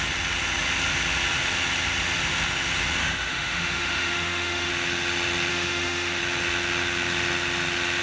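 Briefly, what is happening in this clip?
Hydro-trike microlight's engine and propeller running steadily in cruise flight, a loud even drone.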